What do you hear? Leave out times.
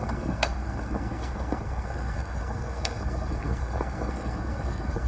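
A large pot of broth with meatballs at a hard boil, bubbling steadily. A ladle clinks lightly against the pot and bowl a few times.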